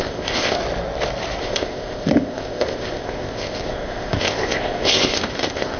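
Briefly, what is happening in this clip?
Footsteps crunching through dry, overgrown grass and brambles, with stems brushing close to the microphone and a few sharp twig snaps.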